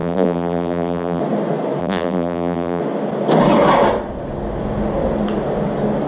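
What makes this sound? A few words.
motorcycle parts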